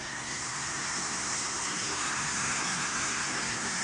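Small waterfall pouring over a rock ledge and splashing into a pool: a steady rush of falling water that grows louder over the first couple of seconds, then holds.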